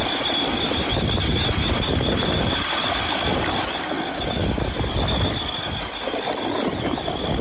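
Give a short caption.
Arrma Mojave 4S RC truck driven hard on sand: a steady high whine from its brushless motor and drivetrain over the uneven rush of spinning tyres throwing sand.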